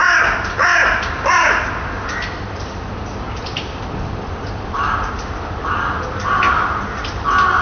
Sachsenstr., Karlsruhe, Deutschland - morning backyard ambience with crows
lots of crows gather in the morning on the roofs, weekend morning ambience in a backyard, raindrops
(Sony PCM D50)